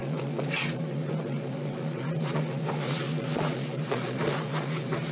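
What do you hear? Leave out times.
Steady electrical hum from the amplified guitar pickup rig left idle between playing, with three faint knocks spread through it.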